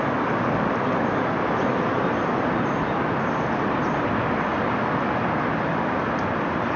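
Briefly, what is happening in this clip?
Steady city street ambience: a continuous hum of distant traffic.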